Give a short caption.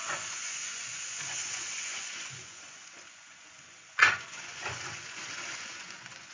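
Hot ghee sizzling in a kadhai as semolina is poured into it.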